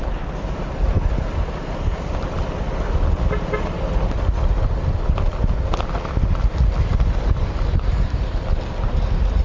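Wind buffeting the microphone: a loud, steady low rumble with gusty flutter.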